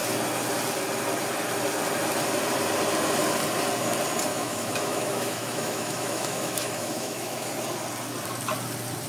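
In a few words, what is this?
blowtorch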